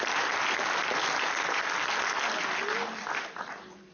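Audience applauding, the clapping thinning out and fading away over the last second or so.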